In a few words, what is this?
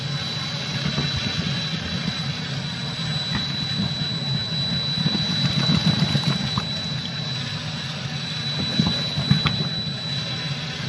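cordless drill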